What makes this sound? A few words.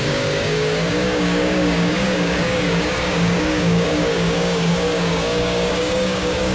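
truck engine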